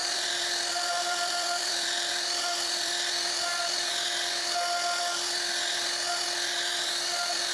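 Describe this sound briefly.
CNC wood router spindle running at speed while its bit carves a relief into a wooden door panel.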